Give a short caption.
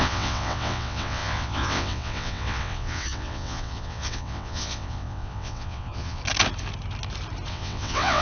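Nylon tent fly rustling as it is handled, with a few short sharp rips or clicks that fit velcro tabs being worked.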